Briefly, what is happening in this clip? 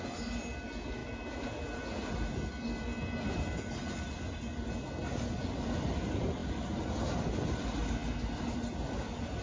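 Union Pacific freight train of autorack cars rolling past: a steady, loud noise of steel wheels running on the rails.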